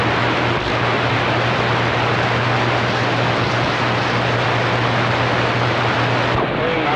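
CB radio receiving on channel 28 with skip open: a steady wash of band static and hiss from the speaker, with faint garbled distant voices buried in it and a steady low hum. The hiss thins in the high end near the end.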